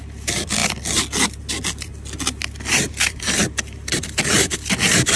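Plastic ice scraper scraping frost off a car windshield in quick repeated strokes, about three a second, over a steady low hum.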